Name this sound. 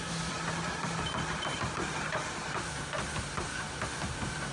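dog on treadmill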